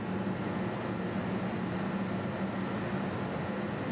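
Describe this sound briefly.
Kintetsu electric train running, a steady rumble with faint steady tones from the motors.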